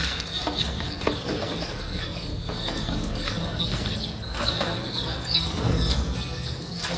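Caged pigeons and chicks: a steady run of short, high chirps that fall in pitch.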